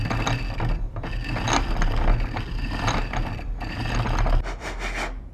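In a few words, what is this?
piston ring filer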